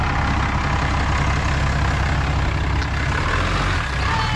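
Ram 2500 pickup's engine running steadily with a deep rumble while the truck pulls a fifth-wheel camper off the grass and back onto the road.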